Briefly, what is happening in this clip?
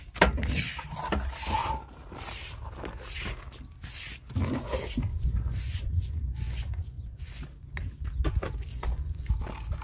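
Shovel and hand tools scraping through wet cement mortar in a metal wheelbarrow, with irregular scrapes and a few sharp knocks.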